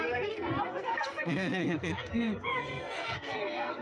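Speech only: several people talking at once in overlapping conversation.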